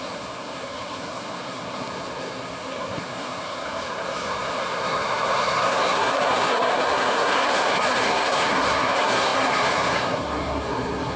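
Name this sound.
train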